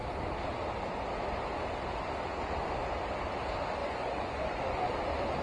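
Steady beach ambience of wind and surf, with wind rumbling on the microphone.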